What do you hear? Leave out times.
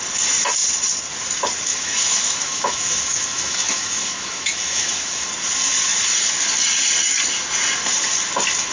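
Tall dry grass rustling and crackling continuously as bowhunters crawl through it, with a few sharp snaps of stems.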